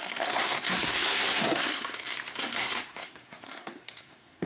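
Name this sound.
plastic bag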